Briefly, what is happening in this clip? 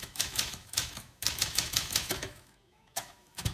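Typewriter being typed on: keys striking in quick irregular runs of sharp clacks, with brief pauses between the runs.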